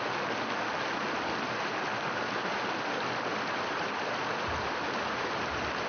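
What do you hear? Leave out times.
A creek running full, with a steady rush of water spilling over small drops.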